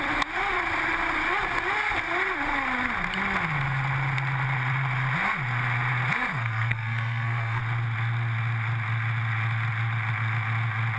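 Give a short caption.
Onboard sound of an HPI Trophy 4.6 nitro buggy's Picco .28 engine, revving up and down again and again as the car drives over gravel, with tyre and gravel noise.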